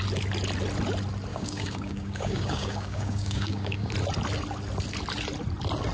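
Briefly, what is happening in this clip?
Oars dipping and splashing as an inflatable dinghy is rowed, with water swishing along the hull, over a steady low hum.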